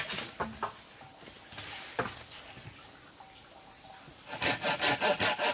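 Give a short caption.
A saw cutting wood in two bursts of quick back-and-forth strokes, over a steady high insect drone.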